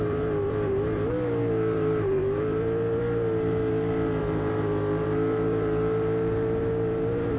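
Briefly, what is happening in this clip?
Jet sprint boat's engine running hard at high revs, its pitch dipping briefly a few times.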